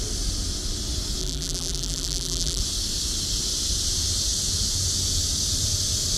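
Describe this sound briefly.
Steady, high-pitched drone of cicadas in the trees, over a low wind rumble on the microphone.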